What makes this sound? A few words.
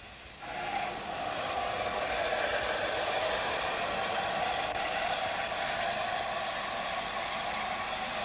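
steam locomotive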